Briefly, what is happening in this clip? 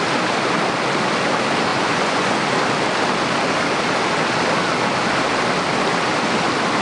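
Small mountain stream running steadily over rocks and a shallow riffle: a constant, even rush of water.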